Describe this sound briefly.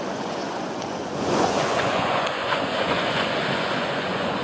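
Ocean surf washing in, swelling and easing in waves, with wind on the microphone.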